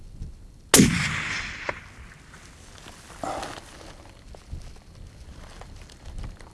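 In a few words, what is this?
rifle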